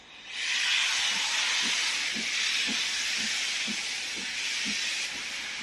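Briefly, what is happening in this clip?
LMS Coronation class steam locomotive 46233 'Duchess of Sutherland'.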